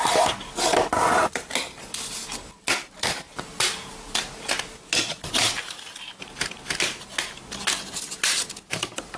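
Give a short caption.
Thin laser-cut plywood puzzle pieces clicking and tapping as they are pressed and slotted together, in quick, irregular clicks.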